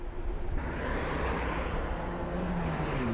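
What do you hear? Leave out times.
Riding noise from an electric bike in street traffic: wind rumble on the microphone with a steady whine.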